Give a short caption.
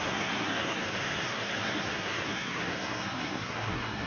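Sea surf breaking and washing over shoreline rocks, a steady rush of foaming water that eases slightly later on, with some wind on the microphone.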